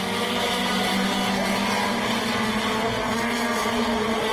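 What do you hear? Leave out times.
The engines of a small field of front-wheel-drive race cars running together around a short oval at even, moderate revs, with no hard acceleration.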